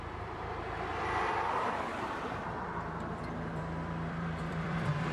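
Road and engine noise inside a car's cabin, a steady rushing sound. About halfway through a steady low hum joins it and steps higher in pitch near the end.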